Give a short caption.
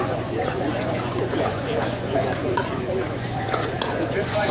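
Background chatter of players and spectators.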